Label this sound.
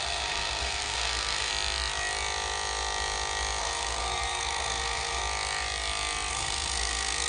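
hair clippers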